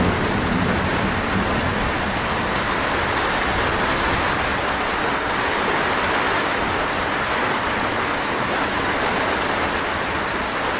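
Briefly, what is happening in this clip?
Steady heavy rainfall.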